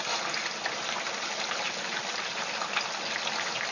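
Peanut oil sizzling steadily as potato fries, jalapeno slices and onion rings deep-fry in a pot, an even hiss with faint crackles through it.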